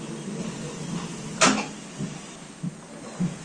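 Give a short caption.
Irregular dull thumps and knocks.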